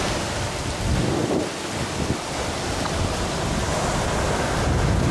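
Ocean surf washing onto a sandy beach, a steady rushing noise, with gusts of wind buffeting the microphone in uneven low rumbles.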